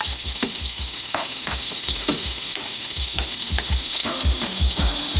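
Creamy white wine Alfredo sauce with clams simmering in a frying pan on an electric stove: a steady sizzle with scattered small pops.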